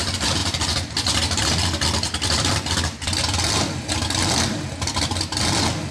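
Studebaker drag car's V8, fed by a tunnel ram with twin 850 double-pumper carburettors, running through open headers as the car pulls slowly forward.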